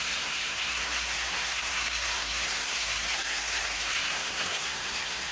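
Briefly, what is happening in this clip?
Stormwater running down stone stairways in small cascades and streaming along their edges: a steady rushing, with rain still falling.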